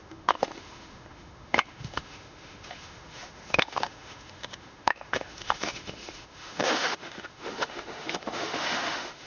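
Split firewood pieces knocking onto a log pile, five or so sharp wooden knocks a second or so apart. From about six and a half seconds in, a steady rustle of a nylon carry bag being handled and opened on dry leaf litter.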